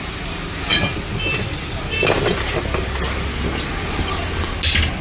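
Scattered metallic clinks and knocks of tools and steel parts, a few seconds apart, the loudest near the end, over a steady low rumble: work on a rear leaf spring being fitted under a van.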